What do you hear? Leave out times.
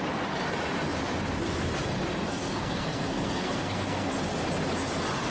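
CSX mixed freight train passing, led by two EMD SD70AC, a GE ES40DC and a GE CW44AC diesel locomotives.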